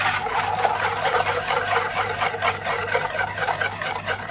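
Wire whisk beating eggs and sugar in a bowl, its wires clattering and scraping against the bowl's sides in rapid, steady strokes.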